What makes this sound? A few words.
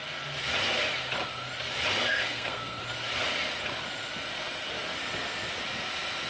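engine mount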